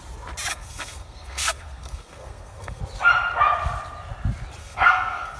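A small dog giving short high-pitched cries twice, about three seconds in and again near the end, while it is being handled.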